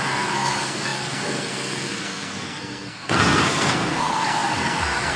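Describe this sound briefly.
A motor vehicle's engine running under a rush of tyre and track noise.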